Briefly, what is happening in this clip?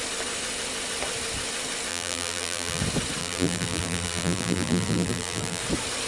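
Subaru Impreza Sport 2.0i's flat-four boxer engine idling steadily.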